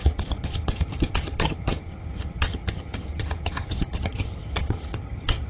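A deck of oracle cards being shuffled by hand: a rapid, uneven run of crisp card clicks, with one louder snap near the end.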